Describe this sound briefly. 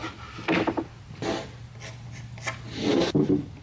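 2x6 lumber boards handled on a stack and turned crown-up.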